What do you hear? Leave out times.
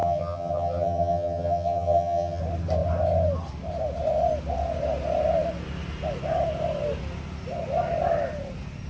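Spotted dove cooing: a near-continuous run of short, low coo notes with a few brief breaks, over a steady low hum.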